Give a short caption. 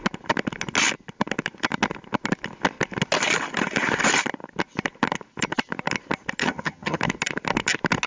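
Continuous rapid scratching and rustling from a camera harnessed to a dog's back as the dog tracks through snow and dry grass: fur and harness rubbing on the camera, dry stems brushing past it, and paws in the snow. A few stretches are louder where the dog pushes through denser brush.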